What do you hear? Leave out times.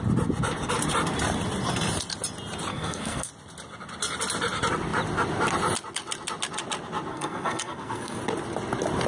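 A black Labrador panting as it climbs along a metal ladder obstacle fitted with tyres.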